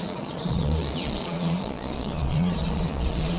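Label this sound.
birds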